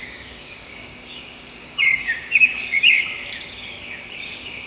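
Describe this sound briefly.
A chorus of birds chirping and twittering in quick runs of short, high calls.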